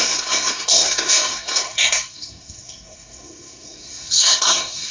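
A metal spoon scraping and clinking against a steel bowl as spicy instant noodles are mixed in it. It comes in irregular bursts, with a pause of about two seconds midway.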